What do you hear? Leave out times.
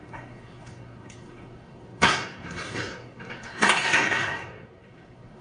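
Black metal mesh file-organizer trays and metal support rods clattering and clinking as they are handled and laid on a glass tabletop, in about five separate bursts with quieter gaps between.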